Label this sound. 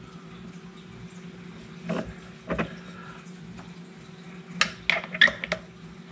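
tire truer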